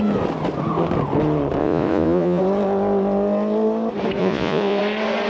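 Toyota Celica GT-Four ST185 rally car's turbocharged 2.0-litre four-cylinder engine at full throttle, its pitch climbing steadily as it accelerates. About four seconds in the pitch drops abruptly and the engine carries on with more hiss.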